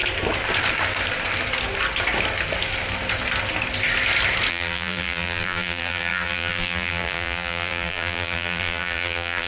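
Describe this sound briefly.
Spice-braised (ungkep) chicken pieces deep-frying in hot oil in an aluminium wok: a steady crackling sizzle with scattered sharp pops.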